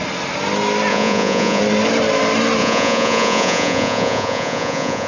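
Lamborghini Aventador's V12 engine as the car pulls away and drives past, its engine note building for a few seconds at a fairly steady pitch, then fading as it moves off.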